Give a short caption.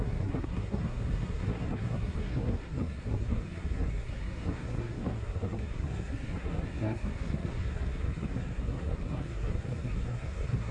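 Steady rush of wind on the microphone of a bicycle rider's helmet or chest camera while riding.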